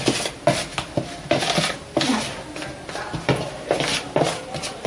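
Small plastic spoon stirring and scraping through flour in a plastic tub, with irregular light clicks and scrapes, and a louder clatter near the end.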